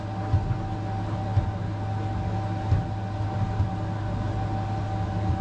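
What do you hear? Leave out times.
Honda F200 outboard running steadily at cruising speed, heard as a low drone inside the boat's cabin with hull and water noise.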